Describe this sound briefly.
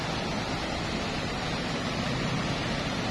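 Floodwater flowing across a road, a steady rushing noise, with vehicles driving through it and the low hum of their engines coming and going.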